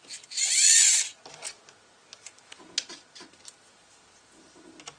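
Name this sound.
servo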